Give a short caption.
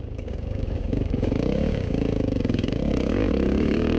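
450cc four-stroke motocross bike ridden hard, heard from the rider's helmet camera: the engine revs up and down with the throttle.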